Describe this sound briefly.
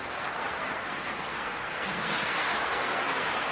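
Surf washing onto a sandy beach.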